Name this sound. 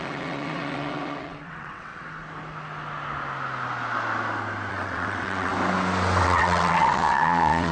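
race car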